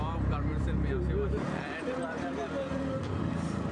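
A man talking over the low rumble of a bus cabin; the rumble drops away about one and a half seconds in while the talking goes on.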